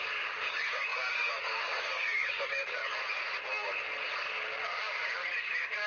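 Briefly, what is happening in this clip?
A CB radio's speaker putting out heavy static with a faint, garbled voice buried in it: a weak, distant station coming in through the noise.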